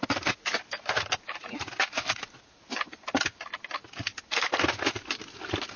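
Makeup tubes, compacts and clear plastic organizer trays clicking and clattering against each other as they are handled and shifted in a drawer: a run of irregular small knocks, with a brief pause about halfway through.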